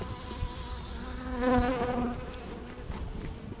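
Honeybees buzzing around an open hive, a steady hum. One bee flies close by in the middle, louder for about half a second with a wavering pitch.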